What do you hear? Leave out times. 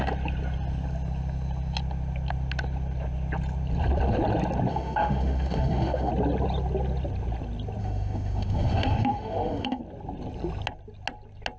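Underwater sound at a diver's helmet during wet welding.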